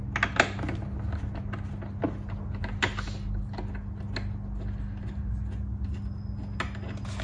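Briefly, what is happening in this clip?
Hand tool working the bolts that hold a Yamaha Jog scooter's plastic helmet compartment: irregular small clicks and taps of metal on bolt and plastic, with a few sharper knocks, over a steady low hum.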